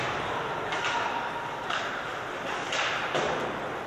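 Ice hockey game during live play, with a steady wash of rink noise. Several sharp clacks of sticks and puck come through it, about one a second.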